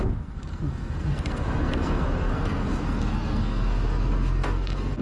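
Low wind rumble on the microphone with road traffic, broken by two sharp clicks, one just after the start and one near the end; the second comes as the bonnet catch of a Hyundai Grand i10 is released and the bonnet lifted.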